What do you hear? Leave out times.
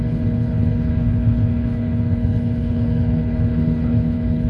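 Airliner cabin noise during the climb after takeoff: the engines' steady drone, a hum of several held tones over a low rumble of airflow.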